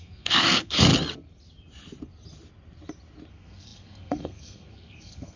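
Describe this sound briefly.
DeWalt 20V cordless drill running in short bursts as a twist bit bores two small holes through the thin skin of a hollow-core door.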